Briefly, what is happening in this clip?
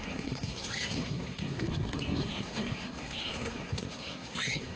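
A flock of cockatiels in an aviary chirping and giving short whistled calls, many birds overlapping, with wings flapping.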